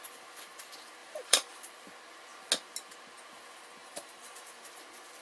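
A chef's knife knocking against a wooden cutting board while an avocado is cut in half, a few sharp knocks spread over the seconds, the loudest about one and a half seconds in.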